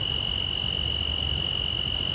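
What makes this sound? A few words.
crickets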